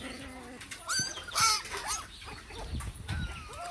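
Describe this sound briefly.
A litter of young puppies whimpering and squeaking in many short rising-and-falling cries.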